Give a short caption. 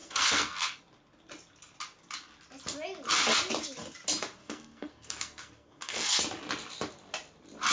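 Children's voices talking and exclaiming over Beyblade spinning tops clattering in a shallow plastic tub, with several short, loud bursts of noise.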